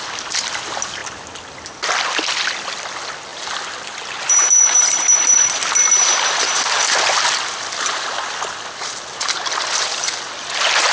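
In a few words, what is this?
water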